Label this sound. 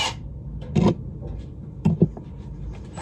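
drill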